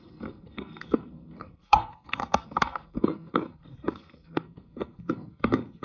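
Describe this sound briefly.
Chalk being bitten and chewed close to the microphone: dense, irregular crunches throughout.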